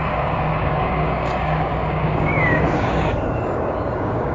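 Steady airport background rumble with a low hum. A single short bird chirp comes about halfway through. Near the end the background changes abruptly to a quieter outdoor ambience with faint bird calls.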